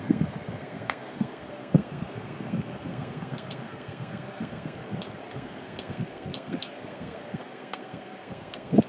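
A Scottish Fold cat playing with a brush held out to it: scattered soft thumps and rustles as it bats, grabs and bites at the brush, with a run of light sharp clicks in the middle and a louder thump near the end.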